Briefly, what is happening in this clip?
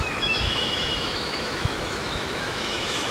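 Outdoor ambience: a steady rushing background noise with short high chirping calls scattered throughout.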